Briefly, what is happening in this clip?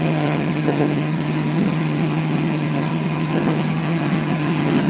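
Running sound heard inside a 103 series 1500-subtype electric train's motor car: the traction motors and gears whine at a steady pitch.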